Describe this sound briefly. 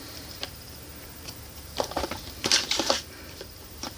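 A plastic VHS clamshell case being handled.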